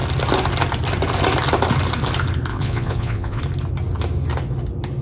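Plastic candy bag crinkling and rustling while someone rummages through it for candy pieces: a dense run of small irregular crackles, busiest in the first half and sparser toward the end.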